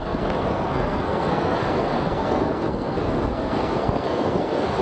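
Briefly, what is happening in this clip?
Steady, loud wind rush buffeting the microphone of a camera riding on a moving motor scooter, with the road noise of the ride blended underneath.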